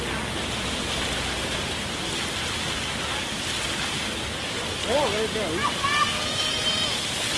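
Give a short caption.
Splash-pad fountain jets spraying and splashing water steadily on wet pavement.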